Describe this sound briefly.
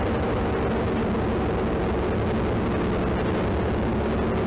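The V8 engine of a 1972 Shadow Mk III Can-Am race car running at low, steady revs, heard from its open cockpit with wind and road noise.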